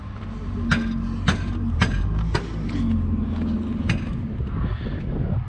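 Forklift and idling diesel engines running at a steady low rumble, with a hum that holds for a second or so twice. Five sharp metal clanks come about half a second to a second apart as freight is handled onto the flatbed trailer.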